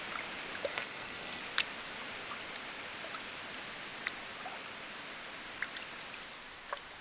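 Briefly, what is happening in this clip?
Canoe paddling on calm water: soft paddle strokes and water drips over a faint hiss, with scattered small clicks.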